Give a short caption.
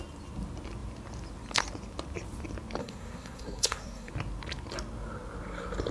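Mouth sounds of eating a soft frosted cinnamon roll.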